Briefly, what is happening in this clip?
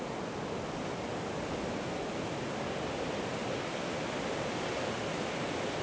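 Sea surf breaking on a sandy beach: a steady rush of waves that swells a few times as bigger breakers come in.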